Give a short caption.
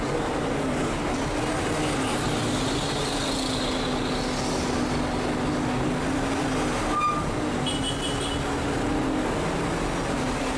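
Volvo B12M biarticulated city bus's diesel engine heard from the driver's cab, running steadily and slowly rising and falling in pitch as the bus creeps along in traffic.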